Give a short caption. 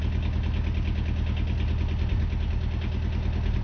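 An engine running.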